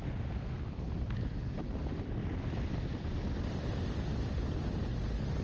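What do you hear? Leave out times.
Heavy wind buffeting on a GoPro HERO7 Black's microphone while riding fast downhill on a snowboard, a steady deep rumble.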